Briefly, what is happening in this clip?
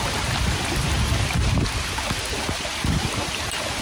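Wind rumbling on the microphone over water sloshing around a kayak, with a few louder splashes.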